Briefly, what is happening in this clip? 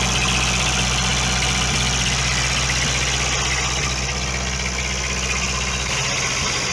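Detroit Diesel 6V92 two-stroke V6 diesel idling steadily, warming up after a cold start.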